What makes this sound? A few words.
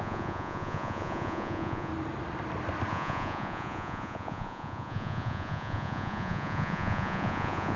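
traffic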